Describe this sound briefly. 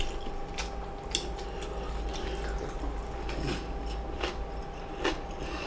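Close-miked eating sounds: chewing with small wet mouth clicks and swallows of milk drunk from a glass.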